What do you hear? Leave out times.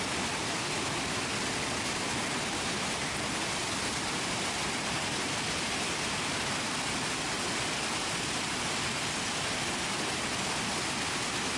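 Grand Falls on the Little Colorado River: muddy water cascading over broad sandstone ledges, giving a loud, steady rush of falling water.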